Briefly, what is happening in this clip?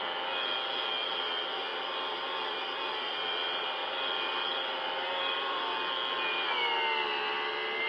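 Harbor Freight angle grinder with a buffing wheel running steadily as it polishes an aluminum wheel rim.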